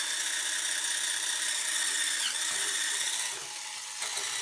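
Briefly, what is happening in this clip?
Hurricane Spin Scrubber's electric motor running with a steady whine as its spinning brush head scrubs a ceramic sink and tap. The sound dips briefly a few times.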